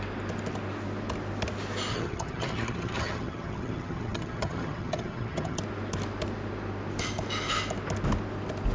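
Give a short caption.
Typing numbers on a computer keyboard.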